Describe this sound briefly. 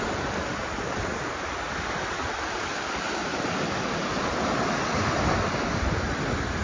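Sea waves washing onto the shore.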